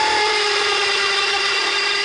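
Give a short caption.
Dremel rotary tool running at high speed with a steady high-pitched whine, its pitch sagging slightly as it cuts to trim the edge of the radio cut-out in the dash.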